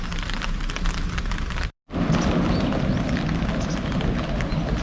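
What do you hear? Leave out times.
Steady outdoor ambience: an even hiss of light rain on wet ground over a low wind rumble on the microphone.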